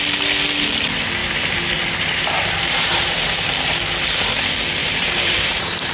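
Teriyaki sauce of soy sauce, onion and garlic sizzling and bubbling in a nonstick frying pan as it reduces and thickens, stirred with a wooden spatula. The sizzle swells a few times and turns quieter near the end.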